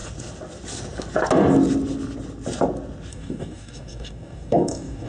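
A few sharp knocks and clicks as a loosened spin-on oil filter is unscrewed by hand and pulled off its engine mount. The loudest comes about a second in and rings briefly; three smaller ones follow.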